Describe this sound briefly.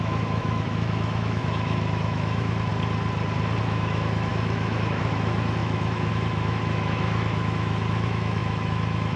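Triumph Rocket 3's inline three-cylinder engine running steadily at low revs, idling while the bike waits in traffic.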